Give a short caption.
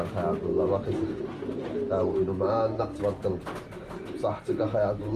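Domestic pigeons cooing.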